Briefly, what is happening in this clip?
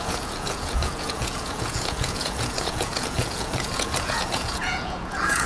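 Wire whisk beating flour, eggs and milk into batter in a stainless steel bowl, a steady run of clicks and scrapes against the metal.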